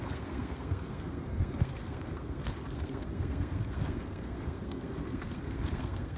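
Wind buffeting the microphone over the steady rush of shallow river water, with a few faint splashes.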